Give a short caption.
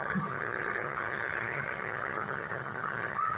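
Countryside dawn ambience: a dense, steady chorus of small calls.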